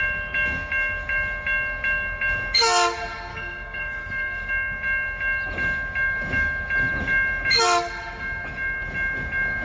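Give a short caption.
Norfolk Southern freight train approaching and passing.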